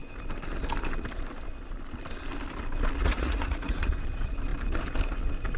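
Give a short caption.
Mountain bike riding down a rocky trail, heard through a handlebar-mounted camera: tyres rolling over loose stones, the bike rattling and knocking over rocks, and wind rushing on the microphone.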